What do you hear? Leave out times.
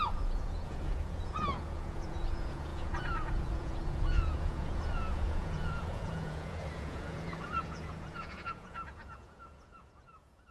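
A flock of gulls calling.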